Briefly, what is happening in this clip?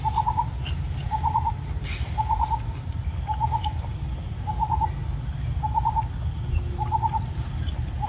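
A bird calling.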